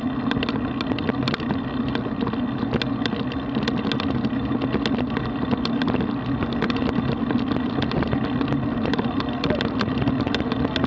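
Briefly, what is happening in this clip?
Road bicycle riding at about 30 km/h, heard through a camera mounted on the bike: a steady rumble of tyres on rough asphalt with frequent small knocks and rattles.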